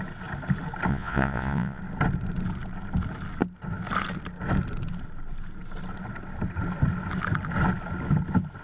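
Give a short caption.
Ocean surf breaking and water sloshing and splashing against a kayak and the camera as it is pushed and paddled out through the waves.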